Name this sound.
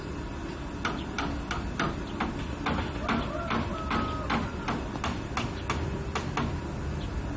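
rooster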